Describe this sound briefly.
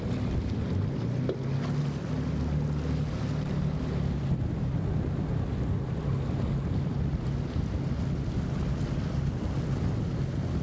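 A boat engine running steadily, with wind buffeting the microphone and the rush of choppy water.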